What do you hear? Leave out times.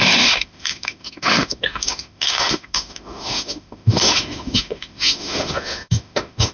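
Irregular small clicks, taps and rustles.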